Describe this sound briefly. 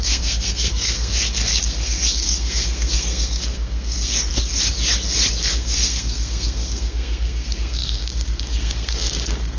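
Palms and fingertips rubbing close to an ear-shaped binaural microphone: dry, hissing skin-on-skin friction in two long stretches.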